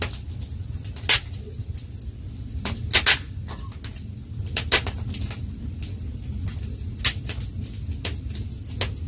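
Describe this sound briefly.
Campfire crackling.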